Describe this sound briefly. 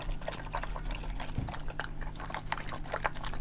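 A dog eating dry kibble, moistened with water, from a stainless-steel bowl: a dense, continuous run of crunches and chewing clicks.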